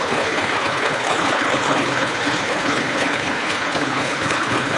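HO scale model freight train rolling past close by: a steady running noise of the wagons' wheels on the track, with scattered faint clicks.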